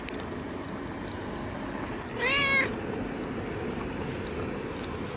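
A calico cat meowing once, a short call about halfway through that rises slightly and falls away.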